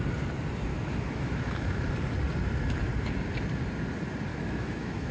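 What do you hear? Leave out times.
Steady low outdoor rumble of wind on the microphone mixed with distant traffic.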